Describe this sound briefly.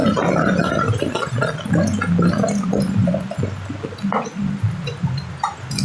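Rain dripping and pattering in irregular scattered drops.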